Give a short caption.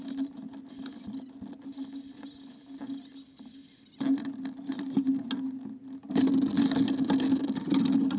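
Small motor scooter engine idling steadily.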